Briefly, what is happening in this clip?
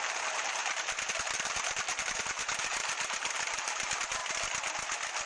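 Many pataraka, the handheld ratchet noisemakers of the Pataraka tradition, being swung and cranked at once in a loud, continuous, rapid clattering rattle.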